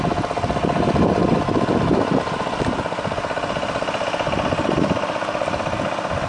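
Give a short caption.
Single-cylinder diesel engine of a power tiller running steadily under load as it churns through a flooded paddy field on cage wheels.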